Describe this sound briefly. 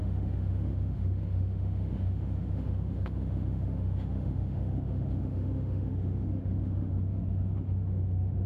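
Classic car engines running, loud and close.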